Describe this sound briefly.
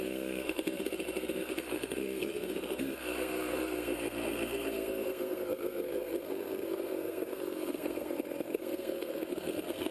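Dirt bike engine revving up and down while being ridden, its pitch rising and falling again and again with the throttle and gear changes.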